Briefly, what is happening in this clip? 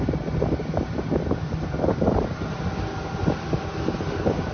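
A small open motorboat's engine running steadily under way, a constant low drone, with wind buffeting the microphone in irregular gusts.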